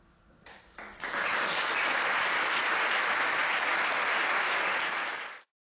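Audience applauding at the end of a dance performance. A few single claps about a second in quickly swell into full, steady applause, which cuts off suddenly near the end.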